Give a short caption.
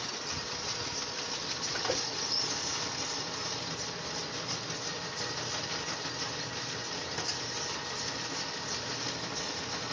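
Belt-driven clay mixer running steadily: its motor, drive belt and pulley turning while the rotating shaft churns wet soil. The machine noise stays even throughout, with a few faint ticks.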